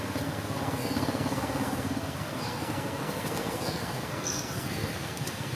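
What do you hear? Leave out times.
Outdoor ambience.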